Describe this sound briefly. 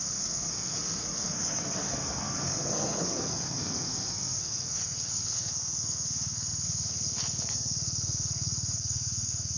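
Steady, high-pitched drone of insects that runs through the whole stretch.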